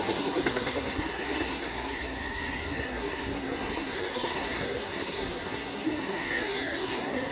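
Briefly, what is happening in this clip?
BNSF intermodal Z train's double-stack container well cars and trailer flatcars passing at speed.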